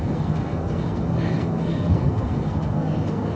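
Steady low rumble of distant road traffic with a faint hum, heard across a wide open valley.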